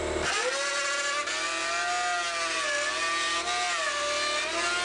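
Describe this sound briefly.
Black & Decker plunge router running as it cuts a circular groove into the hardwood cabinet top. Its motor whine sags in pitch and recovers as the bit loads up in the wood, and it winds down and back up several times.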